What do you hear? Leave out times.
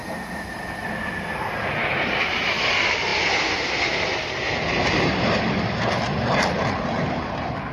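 Blue Angels F/A-18 Hornet jets flying over in formation, a steady jet roar.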